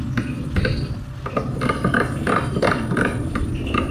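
Thermomix selector dial being turned to set the cooking time, giving a rapid run of ratcheting detent clicks in quick irregular bursts.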